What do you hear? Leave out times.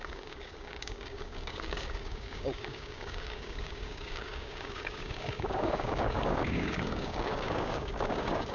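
Bicycle tyres rolling over a gravel track, with wind rushing over the microphone and a steady low hum underneath.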